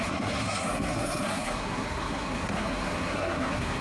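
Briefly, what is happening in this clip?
Rubbish truck running at the kerb, with several sharp bangs and clanks as bins are handled, and a hiss of air brakes.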